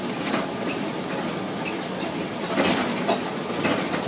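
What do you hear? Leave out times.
On-board sound of a New Flyer XT60 articulated electric trolleybus accelerating along a city street: traction motor and road noise, with scattered rattles.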